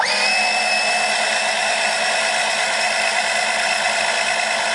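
Small 12-volt electric oil transfer pump switching on abruptly and running with a steady whine as it pumps transmission oil through a hose.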